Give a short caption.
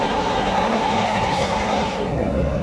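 Kawasaki C151 MRT train standing at a platform with its doors open, its onboard equipment giving a steady hum.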